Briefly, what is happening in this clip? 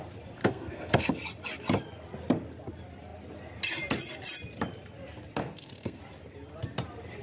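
Large knife chopping tuna into chunks on a wooden cutting board.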